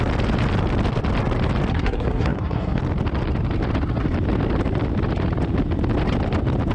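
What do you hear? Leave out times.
Bass boat outboard motor running at high speed on the plane, with heavy wind noise on the microphone.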